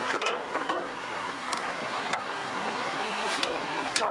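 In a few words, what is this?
traffic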